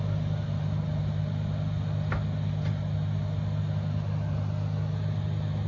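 Large tracked excavator's diesel engine running steadily, a constant low hum.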